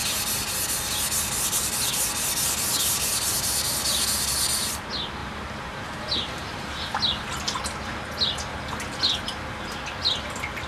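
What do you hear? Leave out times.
Steel knife blade, a cheap chisel-ground single-bevel knife, being stroked back and forth on a wet sharpening stone: a steady rasping scrape.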